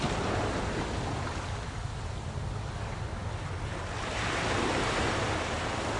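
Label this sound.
waves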